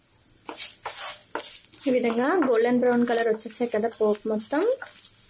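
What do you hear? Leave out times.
Tempering of dals, seeds, chillies, garlic and curry leaves frying in hot oil in a nonstick pan, with a fine, steady crackle and sizzle, and a wooden spatula stirring it around the pan. A voice talks at intervals over it.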